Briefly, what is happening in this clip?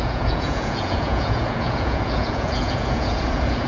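Steady city traffic from a busy multi-lane road below: buses and cars passing in a continuous wash with a constant low rumble.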